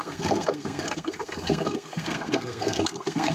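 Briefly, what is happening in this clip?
Traditional rope-pulled wooden churn spinning back and forth in a clay pot, the liquid inside sloshing and splashing in a rhythmic run of strokes as milk is churned for butter.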